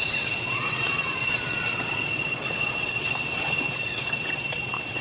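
Insects droning in a steady high-pitched chorus, with a couple of faint gliding calls about half a second in.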